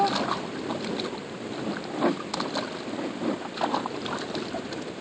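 Puppy wading and paddling in shallow water in a plastic kiddie pool: small, irregular splashes and sloshes. A brief whine-like tone right at the start is the loudest sound.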